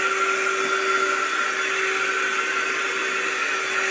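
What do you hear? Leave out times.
Vacuum cleaners running steadily: a continuous motor whine with the hiss of suction.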